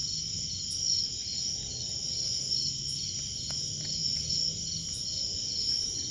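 Night-time crickets trilling steadily in several high layers, one of them pulsing about three times a second.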